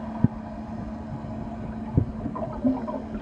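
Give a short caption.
Heard underwater beside a fire boat's stern gear: a steady low hum from the boat's machinery carried through the water, with scattered sharp clicks and knocks.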